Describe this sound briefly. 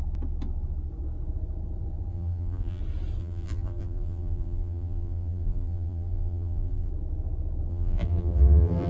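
2020 Volvo XC60 T5's 2.0-litre turbocharged four-cylinder engine idling steadily, heard from inside the cabin, with scattered clicks from the console controls.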